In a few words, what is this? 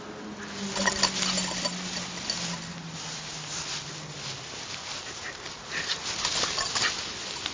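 grass rustling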